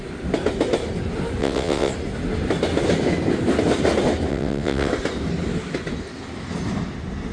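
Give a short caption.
Loaded coal train's hopper cars rolling past, steel wheels clicking over rail joints.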